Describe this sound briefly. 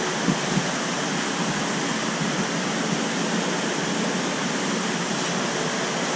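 Steady hiss with a faint hum from running aquarium equipment: pumps, moving water and fans.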